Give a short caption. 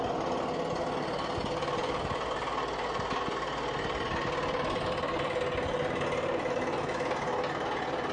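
Electric scroll saw running steadily, its blade moving up and down through a wooden puzzle blank as the pieces are cut out.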